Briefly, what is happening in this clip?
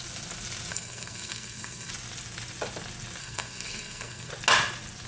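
Hamburger patty sizzling in a hot ridged grill pan.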